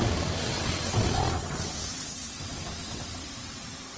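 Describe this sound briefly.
Steady hiss inside a CNC horizontal machining center.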